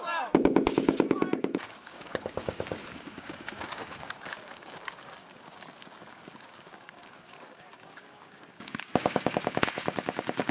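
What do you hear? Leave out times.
Bursts of automatic gunfire.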